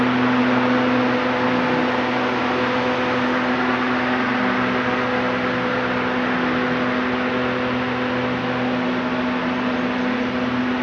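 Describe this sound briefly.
Steady machine hum: a constant low drone with a fixed pitch over an even hiss, unchanging throughout.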